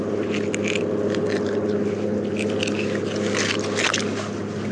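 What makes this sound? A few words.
water splashing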